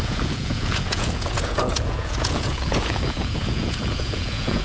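Wind buffeting the microphone over the rumble of a mountain bike riding a rough dirt trail, with frequent short clicks and rattles from the bike.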